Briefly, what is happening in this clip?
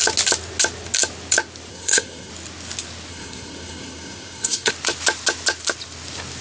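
A steel cleaver chopping shallots and ginger on a wooden log.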